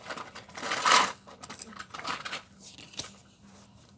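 Handling noise from a wooden skewer held close to the microphone: a short rustle about a second in, then scattered light taps and clicks.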